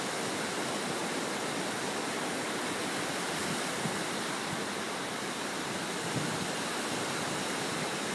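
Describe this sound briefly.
Steady, even rushing noise of surf breaking on a sandy beach.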